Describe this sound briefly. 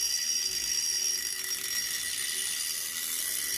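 WEN 23072 cordless rotary tool running steadily at speed with a high whine, its small grinding bit held lightly against a steel angle.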